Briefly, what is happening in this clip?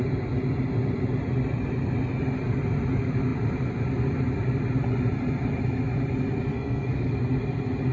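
Gas furnace firing: the burners and the draft inducer running with a steady, low-pitched sound. This is the heat-up stage before the blower comes on.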